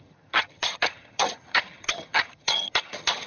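A quick, irregular run of about a dozen sharp cracks, a few each second, starting about half a second in, after a short quiet gap.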